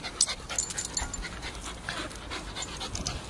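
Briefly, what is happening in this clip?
Terriers panting, with many short scratching and clicking sounds scattered throughout.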